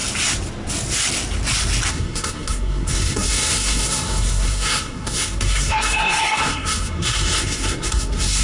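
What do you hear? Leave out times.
Plastic stretch film crinkling and rustling with scattered crackles as hands roll and twist a film-wrapped cookie dough log on a stone countertop.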